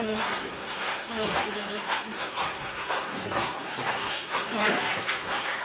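Indistinct low chatter of several people, in short broken snatches, with scattered small knocks and shuffling as people move about the room.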